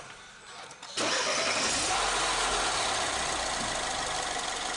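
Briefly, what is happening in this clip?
BMW TwinPower Turbo engine starting after an oil and filter change: a few light clicks.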